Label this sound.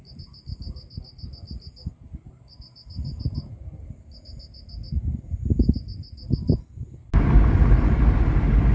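insect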